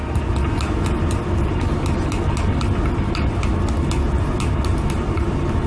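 A utensil stirring melted milk chocolate in a small glass bowl, mixing in a drop of black candy color oil: a quick, irregular run of light ticks as it knocks and scrapes against the glass.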